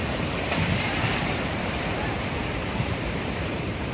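Big waves breaking and seawater rushing over the beach and flooding the shore, a steady noisy rush of surf, with wind buffeting the microphone.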